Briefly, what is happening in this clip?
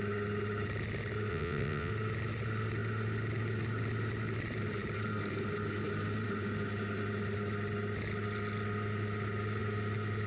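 Simson Schwalbe KR51/2 scooter's 50 cc two-stroke single-cylinder engine running steadily under way, heard from on board. Its pitch rises and falls gently with the throttle.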